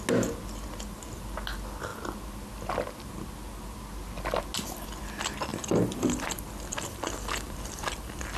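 Close-miked mouth sounds of a person chewing khachapuri cheese bread: soft wet chewing and lip clicks, with a few louder smacks. About midway she sips juice from a glass and swallows.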